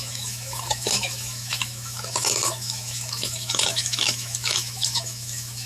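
A dog chewing a hard, frosted dog cookie. The crunches come in short irregular bursts, the loudest quick run about two and a half seconds in.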